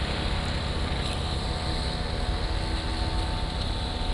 On the coast, Fishing boat on the sea, Birds singing